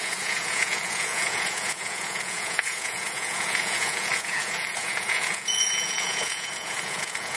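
Sausages sizzling in a steel frying pan over a wood fire: a steady hiss with a few sharp pops, and a brief thin whistle about six seconds in.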